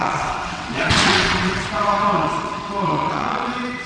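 A voice speaking, with one sudden loud bang about a second in.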